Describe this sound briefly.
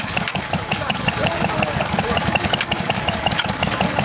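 Small vintage stationary engines running steadily, each firing beat distinct in an even rhythm.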